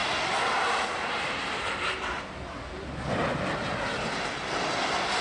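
Ice-racing cars powering through a snow-banked hairpin, a loud rushing drive noise from the cars and their tyres on ice and snow. The sound dips briefly near the middle as one car goes by, then swells again as the next car arrives.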